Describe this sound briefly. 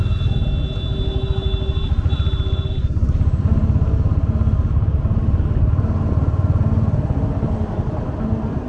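Royal Enfield Hunter 350's single-cylinder engine running through its stock exhaust while riding in city traffic. Vehicle horns toot several times.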